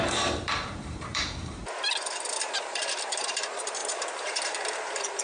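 Light clicks and ticks of a plastic lock knob being fitted and threaded onto a bandsaw's upper blade guide post bracket, with hands handling the parts. A low rumble underneath cuts off suddenly about two seconds in.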